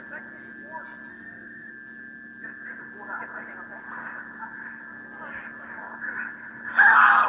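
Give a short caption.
Film soundtrack voices played through small laptop speakers, coming in short scattered bursts, over a steady electrical hum.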